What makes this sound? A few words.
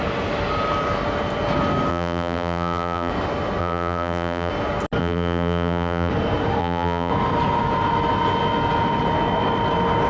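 reversing alarm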